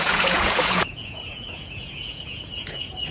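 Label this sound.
insects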